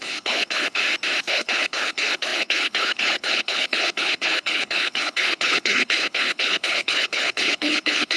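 Spirit box sweeping the radio band in reverse at a 250-millisecond sweep rate, antenna down: a hiss of radio static chopped into short bursts about four times a second.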